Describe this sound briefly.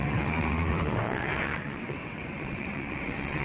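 Road traffic going past close by: a steady rush of tyres and engines.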